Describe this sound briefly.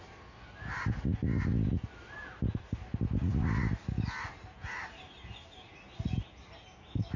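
Alexandrine parakeet giving a string of short, harsh, caw-like squawks, several in quick pairs, with low thumps and rustling between them.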